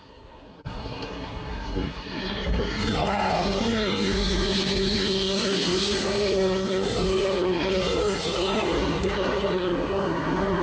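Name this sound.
engine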